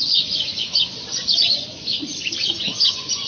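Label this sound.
birds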